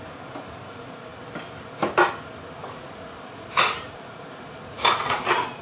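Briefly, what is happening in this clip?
Stainless steel bowl and plate knocking and clinking together as they are handled, in four short bouts, the last a quick cluster of clatters, over a steady low hiss.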